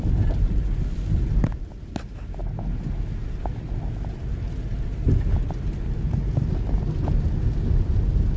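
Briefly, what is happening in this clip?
A car driving in heavy rain, heard from inside the cabin: a steady low road and engine rumble with scattered ticks of raindrops on the windshield.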